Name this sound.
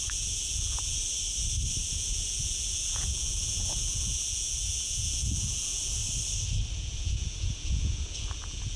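cicadas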